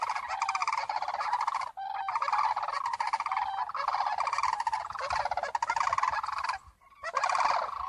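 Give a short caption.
A flock of common cranes calling: loud, rolling trumpeting calls overlapping one another almost continuously, with a few short pauses.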